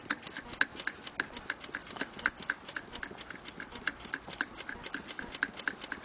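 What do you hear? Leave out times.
Willcox & Gibbs single-thread chain-stitch sewing machine stitching through cloth.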